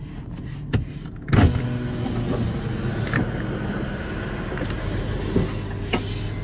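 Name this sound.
power window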